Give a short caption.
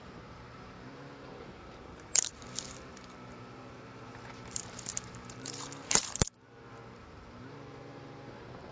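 Snowmobile engine running, its pitch rising and falling with the throttle. It is broken by about five sharp loud knocks.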